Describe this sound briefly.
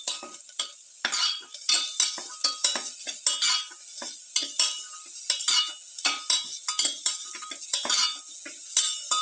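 A metal slotted spoon scraping and clinking rapidly against a steel pan as sliced onions are stirred while frying in oil, with a sizzle underneath.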